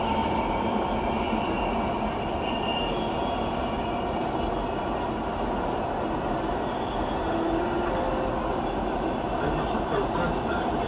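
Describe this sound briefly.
Dubai Metro train running between stations, a steady rumble of wheels and motors heard from inside the carriage.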